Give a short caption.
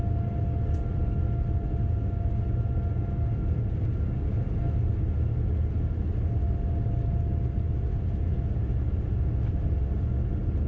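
Cabin noise of a Boeing 787-9 rolling on the ground: a steady, loud low rumble from the wheels and airframe with a steady whine from its GEnx turbofan engines above it.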